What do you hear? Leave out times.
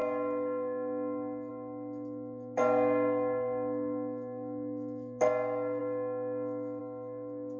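Large bronze church bell tolled by a rope pulled on its clapper while the bell hangs still.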